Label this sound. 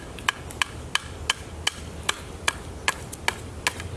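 chopping knife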